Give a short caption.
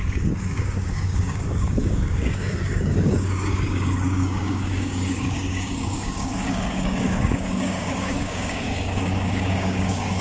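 Crawler rice combine harvester's diesel engine running at steady speed while harvesting, a constant low drone.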